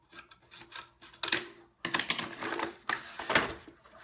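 Scissors snipping cardboard packaging in a series of sharp clicks. About halfway through, louder rustling and scraping of cardboard and plastic takes over as the blaster parts are worked free of the tray.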